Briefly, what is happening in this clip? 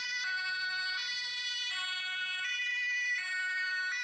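German two-tone emergency-vehicle siren (Martinshorn) sounding from a passing ambulance.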